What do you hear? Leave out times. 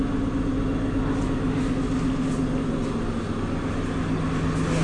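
A steady low mechanical hum.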